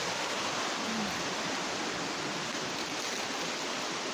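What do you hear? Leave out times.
Steady rush of water from a small waterfall and stream.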